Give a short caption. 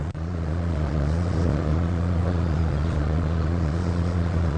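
City street traffic noise in several short clips that change abruptly.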